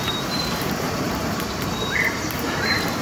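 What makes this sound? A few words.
outdoor ambience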